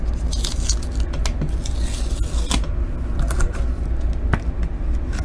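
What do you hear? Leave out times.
Adhesive tape being picked at and peeled off a hard clear plastic card case: a few short stretches of scratchy tearing, with light clicks and taps of the plastic case in between.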